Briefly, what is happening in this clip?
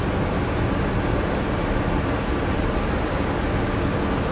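Steady drone of a container ship's engine room machinery, muffled by the closed engine room door, with a steady low hum throughout.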